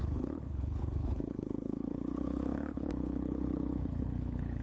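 Suzuki DR-Z400SM supermoto's single-cylinder four-stroke engine running under way, heard close up from the rider's helmet. Its pitch climbs over a couple of seconds, dips briefly about three seconds in, then holds steady.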